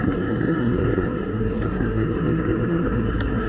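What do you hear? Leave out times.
BMW GS boxer-twin adventure motorcycle running steadily at riding speed on a gravel road, with wind on the microphone.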